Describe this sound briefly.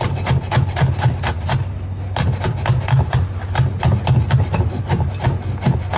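Garlic being minced with a large kitchen knife on a bamboo cutting board.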